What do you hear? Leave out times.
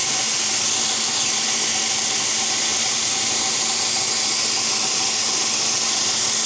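Moulinex food processor running steadily at one constant speed, its blade grinding caramelized roasted almonds (almond praline) into a smooth paste.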